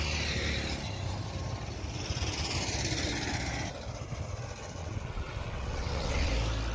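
Vehicles passing on a road, their noise swelling and fading several times, over a low wind rumble on the microphone.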